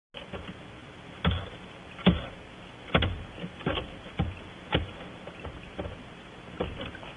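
A series of sharp, irregularly spaced taps, about eight in all, over a steady hiss.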